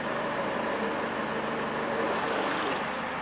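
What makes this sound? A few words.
winch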